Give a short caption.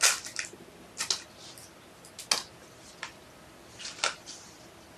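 A series of light, sharp clicks and rustles at irregular intervals, about ten of them.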